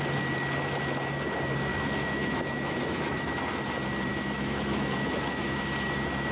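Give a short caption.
Vehicle engine running steadily while driving along a dirt forest track, with a constant high-pitched whine over it.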